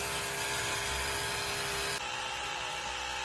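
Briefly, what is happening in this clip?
Stop & Go portable electric tyre inflator running steadily.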